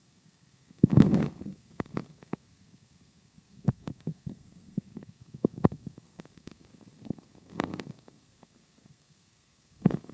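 Irregular soft thumps, knocks and scuffs in three bouts: cats clawing and shoving a sisal scratcher toy on a wooden roller wheel and a stuffed kicker toy across a wooden floor.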